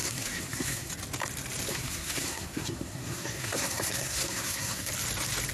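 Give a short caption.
Dry sand-cement chunks crumbling in bare hands, the powder hissing and pouring into a plastic tub, with scattered sharp cracks as pieces snap.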